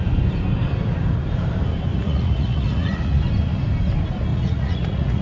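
Outdoor ambience: a steady low rumble with birds chirping in short, high calls throughout.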